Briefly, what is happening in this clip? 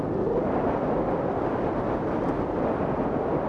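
Steady rush of wind over the microphone of a camera mounted on a hang glider in flight, with a faint wavering whistle coming and going over it.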